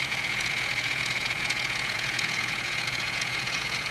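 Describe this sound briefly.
Steady whir with a constant high whine from the battery-powered drive of a Teeny Trains 1/1000-scale electric train set as the train circles its track.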